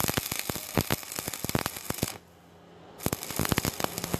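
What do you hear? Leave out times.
Stick-welding (SMAW) arc crackling on very thin square pipe.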